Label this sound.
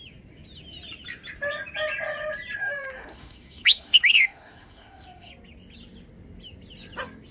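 bulbul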